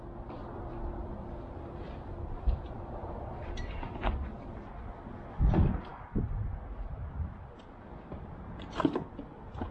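Scattered knocks and clicks of gear being handled on a plastic kayak deck, the loudest a dull thump about six seconds in and a sharp click near the end, over a faint steady hum in the first few seconds.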